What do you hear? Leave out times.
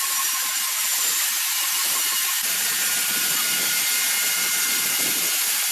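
Horizontal band sawmill blade cutting lengthwise through a large hardwood timber.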